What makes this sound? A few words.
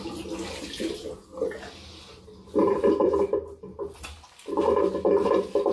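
water tap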